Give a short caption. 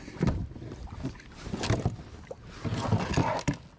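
Irregular knocks, thumps and rustling of gear being handled in a plastic fishing kayak.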